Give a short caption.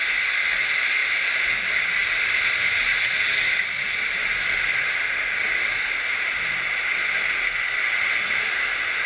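Steady underwater hiss and rush picked up by a GoPro in its housing on a scallop dredge as it is towed along the seabed, with a few faint low knocks.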